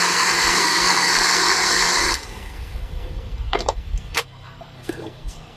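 Electric countertop blender running steadily at full speed, blending a fruit shake, then cutting off abruptly about two seconds in. A few sharp knocks follow as the plastic jug is handled and lifted from the base.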